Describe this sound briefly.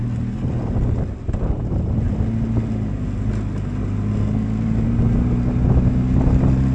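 Motorcycle engine running steadily while being ridden.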